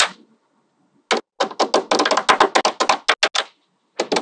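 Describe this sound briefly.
Small metal magnetic balls clicking and snapping together under the fingers in quick, irregular clicks.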